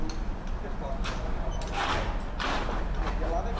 St.Joseph church, Esch-sur-Alzette, Luxemburg - construction work
construction work opposite of St.Joseph church, Esch-sur-Alzette
(Sony PCM D50, Primo EM272)